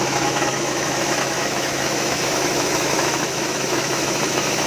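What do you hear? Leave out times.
Small petrol engine running steadily, belt-driving a portable dry-coffee huller as it hulls dried coffee beans.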